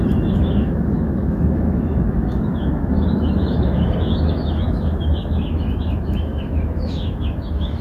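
Small birds chirping over a steady low outdoor background noise, with a single sharp click right at the start.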